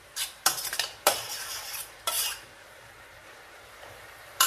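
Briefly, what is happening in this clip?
Metal fork scraping and clinking against a stainless steel pot as cooked rice is scraped out of it into a frying pan.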